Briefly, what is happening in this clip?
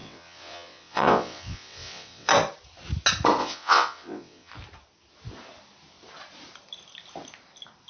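Scattered knocks, clicks and taps of handling.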